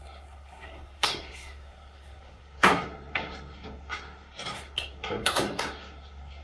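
Plastic zip tie being pulled through a clamp and its ratchet lock, with hands knocking the clamp against the metal shelving. Scattered sharp clicks, the loudest about two and a half seconds in, then a quicker run of short clicks.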